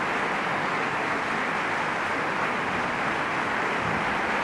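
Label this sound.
applause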